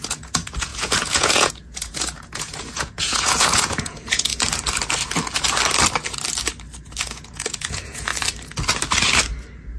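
Foil-wrapped trading-card packs crinkling and rustling as they are pulled from a cardboard box and handled, an irregular run of crackles and small clicks.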